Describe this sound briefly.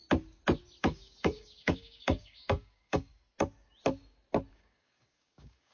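A few heavy thuds of logs being set down.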